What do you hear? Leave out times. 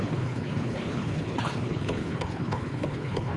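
Cleaver chopping crispy-skinned roast pork belly on a round wooden chopping board. A few sharp knocks come early.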